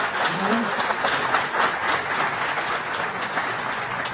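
Audience applauding, a dense patter of many hands clapping. A voice from the crowd is briefly heard about half a second in.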